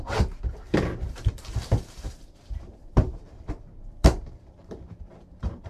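Cardboard trading-card box, a 2015 Topps Supreme football box, handled and opened by hand on a table: several sharp knocks and taps of the box, with a stretch of crinkling wrapper about one and a half seconds in.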